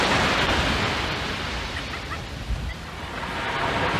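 Sea waves breaking and washing up a sandy beach, the wash loudest at first, easing off, then building again near the end. A few faint short bird calls about two seconds in.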